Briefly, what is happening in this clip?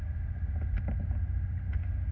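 Vehicle driving on a snow-covered road: a steady low engine and road rumble with a faint steady high whine, broken by frequent short irregular knocks.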